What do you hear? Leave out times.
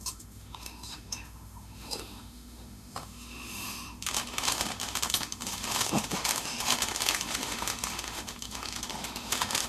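A person eating a Subway sandwich close to the microphone: chewing and small wet mouth clicks.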